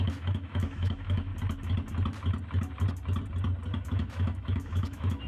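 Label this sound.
motorcycle engine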